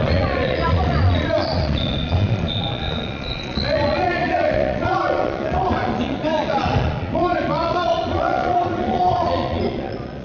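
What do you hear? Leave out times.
A basketball being dribbled on a hardwood gym floor, the bounces echoing in a large hall.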